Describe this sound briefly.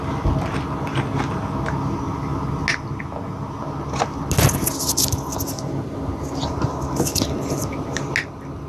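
Sticks of white chalk being bitten and crunched: scattered sharp snaps.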